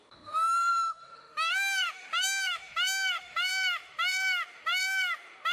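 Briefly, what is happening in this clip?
Indian peafowl (peacock) calling.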